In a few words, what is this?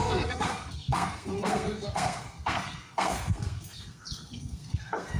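construction work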